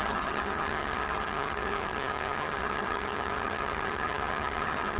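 Truck-mounted core drilling rig's engine running steadily at a constant speed, with a steady hum.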